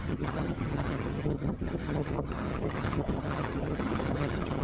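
Wind rushing over the camera microphone during a fast mountain-bike descent, with a steady rumble of tyres on a dirt trail and the bike clattering over small bumps.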